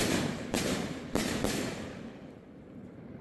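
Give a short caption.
Fireworks going off.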